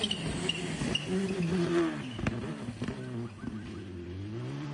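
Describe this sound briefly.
Škoda Fabia rally car's turbocharged four-cylinder engine, held at steady high revs as it approaches.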